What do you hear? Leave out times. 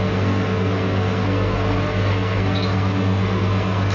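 Steady machine hum.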